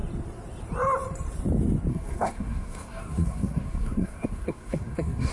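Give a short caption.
Puppies at play.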